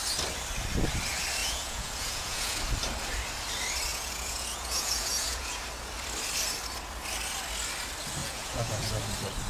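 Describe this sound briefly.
Radio-controlled 4x4 short-course trucks racing on a dirt track, a high whir from their motors and tyres rising and falling as they pass, over a steady low rumble. A few dull thumps stand out.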